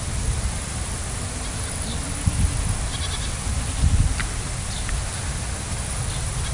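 Dutch Landrace goat giving one faint, drawn-out bleat in the first half, over a steady low rumble on the microphone.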